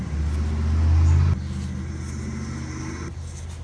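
Harley-Davidson Dyna Street Bob V-twin running through Vance & Hines 3-inch slip-on mufflers. It grows louder for about a second, drops back sharply about one and a half seconds in, then runs on steadily.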